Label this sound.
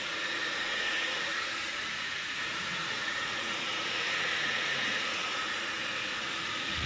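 hair dryer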